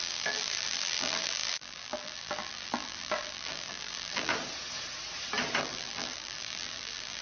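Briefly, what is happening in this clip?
Sliced vegetables sizzling in oil in a nonstick kadai, stirred and scraped with a wooden spatula.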